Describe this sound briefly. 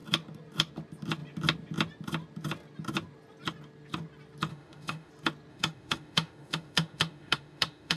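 Kitchen knife dicing an onion on a wooden cutting board.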